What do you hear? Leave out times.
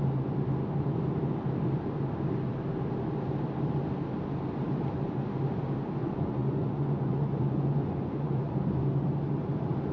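Steady tyre and road noise inside the cabin of a Polestar 2 Long Range Dual Motor electric car on the move, with no engine sound.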